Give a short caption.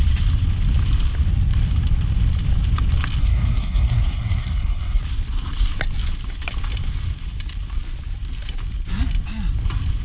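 A 29er mountain bike rolling fast down leaf-covered dirt singletrack, its tyres crackling over dry leaves, with scattered clicks and rattles from the bike over bumps. Wind buffets the microphone in a steady low rumble, which is the loudest sound throughout.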